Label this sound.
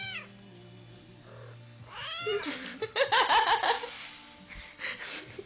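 cat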